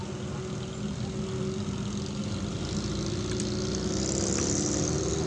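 Off-road tour jeep's engine running as it drives along a dirt forest track, heard from aboard the open vehicle; it grows louder and its pitch rises a little past the middle, with a brief hiss near the end.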